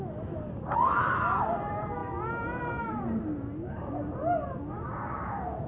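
Distant raised human voices: long, drawn-out shouted cries that rise and fall in pitch, the loudest starting about half a second in.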